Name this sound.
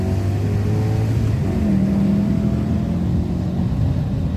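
car engine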